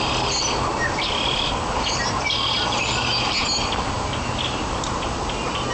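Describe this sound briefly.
Birds chirping and singing in repeated short phrases, over a faint steady low hum.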